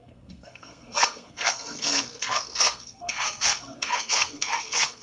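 A small hand-held LED flashlight being worked by hand: short scratchy rasping strokes, about three a second, starting about half a second in. The light is not behaving, which its owner puts down to something wrong with the wiring.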